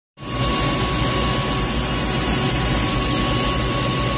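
Bell 206B3 JetRanger helicopter running on the ground, heard from inside the cockpit. Its Allison 250 turboshaft turbine gives a steady high whine over the low, even beat of the turning main rotor. The sound starts abruptly about half a second in.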